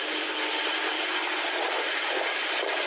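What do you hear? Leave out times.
Concrete pump running while wet concrete is discharged through its delivery hose.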